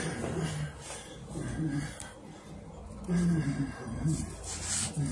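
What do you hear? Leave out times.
A man's faint voice and breathing in a small room.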